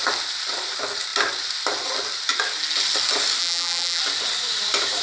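Rice grains frying in ghee in a metal kadai, sizzling steadily, while a metal spoon stirs them, scraping and clinking against the pan at irregular moments, with one louder clink near the end.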